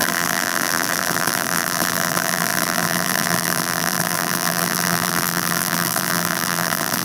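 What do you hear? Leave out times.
Dongyang TX85 tractor's diesel engine running steadily under load as it pulls an SRF5000 rotary rake through loose rice straw.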